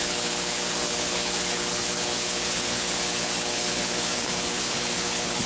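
Steady hiss and electrical mains hum of an old recording's background noise, with a couple of faint clicks in the second half.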